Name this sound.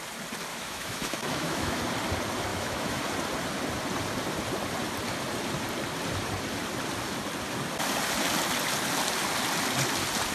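stream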